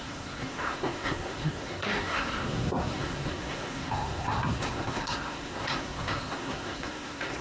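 Plywood strips knocking and clacking against each other as they are stacked into a pile, in scattered irregular taps, the sharpest about one and a half seconds in. Near the end come a few handling clicks as the bar clamps are tightened.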